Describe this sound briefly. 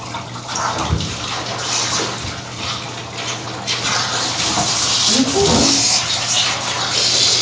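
Water spraying and running in a grooming tub while a standard poodle is washed, a steady hiss that swells and dips as the spray moves over the dog and the tub.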